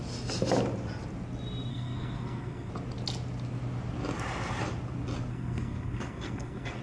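Soft chewing and eating sounds of people eating rice and curry with their hands, with a few faint clicks over a steady low hum.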